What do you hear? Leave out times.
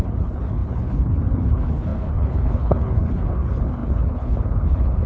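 Ford F-150 Lightning electric pickup driving, heard from inside the cab.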